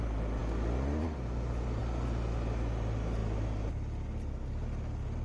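Adventure motorcycle engine running steadily under load on a dirt trail, heard from the rider's position, with the revs rising briefly and dipping about a second in as if through a gear change.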